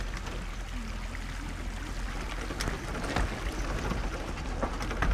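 Jeep 4x4 creeping over a rocky creek bed, loose stones crunching and knocking under the tyres, over a steady low rumble of engine and wind on the microphone.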